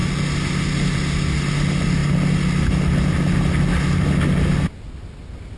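Outboard motor of a small expedition boat running steadily, a low hum under a steady hiss, which cuts off suddenly about four and a half seconds in.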